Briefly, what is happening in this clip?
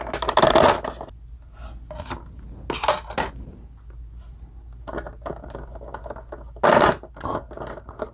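Plastic action-figure packaging being handled: a clear plastic blister and a moulded plastic tray crinkling, rustling and scraping in short bursts as the figure is worked out of its tray.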